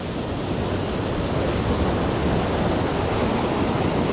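Ocean surf breaking against rocks: a loud, even rush of water noise that swells over the first second and then holds.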